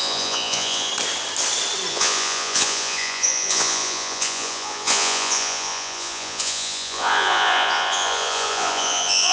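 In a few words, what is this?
badminton shuttlecock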